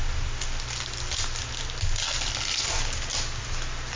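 Foil wrapper of a baseball card pack being torn open and crinkled by hand, in a run of crackly rustles that are loudest about two to three seconds in. A dull bump comes right at the start.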